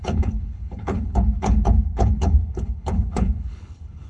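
Differential gears being rocked back and forth by hand with the cover off, the teeth knocking through their lash in quick metallic clicks, about three or four a second, stopping about three and a half seconds in. The play is in the spider gears of an open differential, which the mechanic takes to be worn out.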